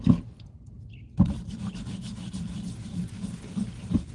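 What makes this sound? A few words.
scrub brush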